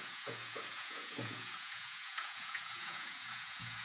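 A steady hiss, with a few light clicks of a knife blade meeting a steel plate as it cuts through soft dhokli dough.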